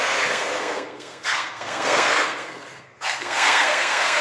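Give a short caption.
Putty knife spreading wall putty across a plastered wall.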